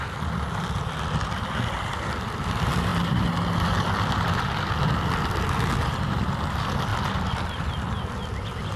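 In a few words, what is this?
toy train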